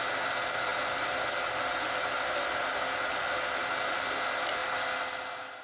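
Graphtec CE5000-60 vinyl cutter contour-cutting a transfer sheet: a steady mechanical whir from its carriage and sheet-feed motors, with a faint click, fading out near the end.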